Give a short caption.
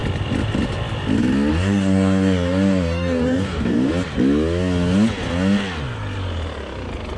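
Enduro motorcycle engines running and revving hard, the pitch swinging up and down in four separate bursts with lower running between them.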